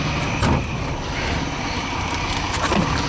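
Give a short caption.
Boat motor idling with a steady low rumble, broken by two sharp knocks against the boat.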